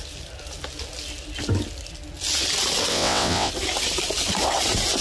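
Fabric windshield sunshade rustling and crinkling as it is handled and spread out, starting about two seconds in after a quiet stretch with one soft knock.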